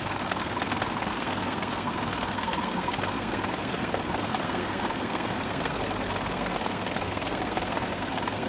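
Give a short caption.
Computer embroidery machine running, a steady, loud, fast mechanical clatter of the stitching with no let-up.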